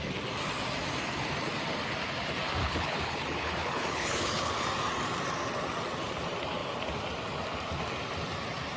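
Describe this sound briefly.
00 gauge model trains running on the layout: a steady whirr of small motors and the rattle of wheels on the track.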